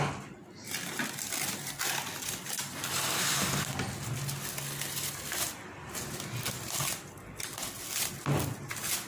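Plastic cling film pulled off its roll and stretched over a bowl, crinkling and crackling, with two sharp knocks, one just after the start and one near the end.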